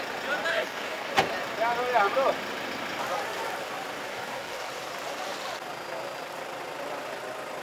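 Outdoor street ambience: a steady hum of vehicle engines and traffic, with a few voices talking in the background early on and a single sharp click about one and a half seconds in.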